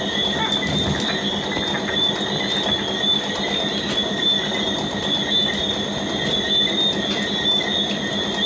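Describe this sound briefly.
Night insects chirping steadily in a high, continuous trill.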